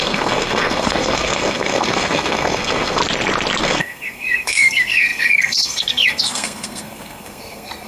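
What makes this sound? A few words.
sizzling pan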